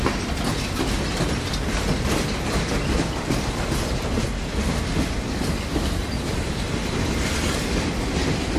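Freight train of boxcars rolling past close by: a steady, loud rumble of steel wheels on rail, with the irregular clickety-clack of wheels over rail joints.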